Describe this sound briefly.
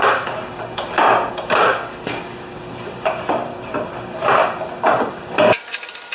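Irregular clicks, knocks and scrapes of a cover being worked into place on a Champion 4000-watt portable generator's frame, a dozen or so sharp clatters with scraping between them.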